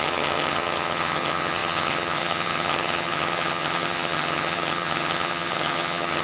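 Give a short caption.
Piper Comanche 250's six-cylinder Lycoming engine and propeller droning steadily on final approach, heard from inside the cabin with airflow noise.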